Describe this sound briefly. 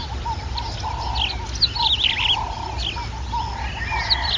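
Wild birds chirping and calling in a busy chorus over a low rumble. A faint thin steady whine.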